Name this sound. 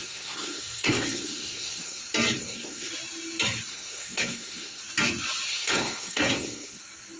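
stir-frying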